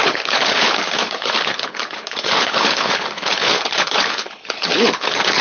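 Clear plastic bag crinkling and rustling loudly as a tripod is worked out of it.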